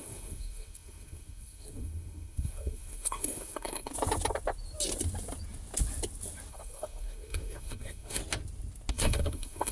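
Olandsk dwarf chickens clucking softly close by, with small clicks and rustles of pecking and scratching in the wood-shaving litter. There is a loud knock near the end.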